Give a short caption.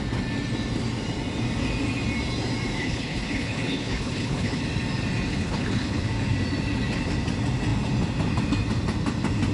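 Freight train of double-stack container well cars rolling past close by: a steady rumble of steel wheels on rail.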